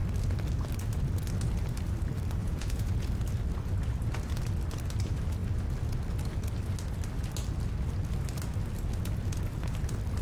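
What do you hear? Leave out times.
Steady rain with a wood fire crackling and popping, as a cozy rain-and-fireplace ambience.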